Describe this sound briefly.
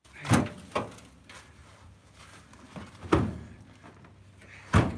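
Heavy ash firewood rounds thudding and knocking as they are lifted, set down and shifted in a pickup truck bed.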